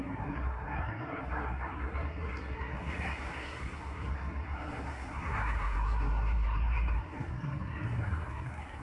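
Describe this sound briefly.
Heavy road traffic of container trucks and motorcycles passing close by: diesel truck engines running and tyre noise.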